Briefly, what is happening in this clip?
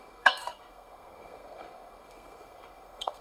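A metal serving spoon clinking against a stainless steel mixing bowl while scooping macaroni salad.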